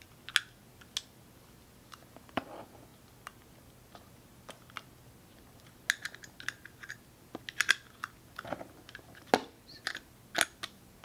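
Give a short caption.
Small sharp plastic clicks and taps from handling an Audi flip-key fob's shell and seating a coin-cell battery in it.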